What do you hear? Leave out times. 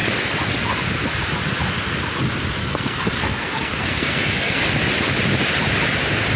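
Wind buffeting the microphone in uneven gusts, over the steady hiss of surf breaking on the beach.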